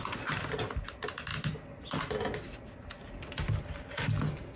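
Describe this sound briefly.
Paper and satin ribbon being handled on a cutting mat: scattered light taps, rustles and scratches.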